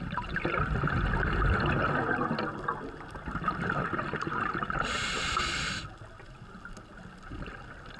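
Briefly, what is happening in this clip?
Scuba regulator breathing heard underwater.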